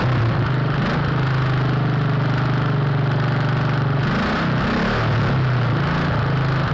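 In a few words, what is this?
tractor engine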